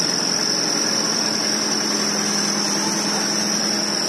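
Dump truck's diesel engine running at raised revs with a steady high-pitched whine, typical of the hydraulic tipping pump working the bed. The engine note drops near the end.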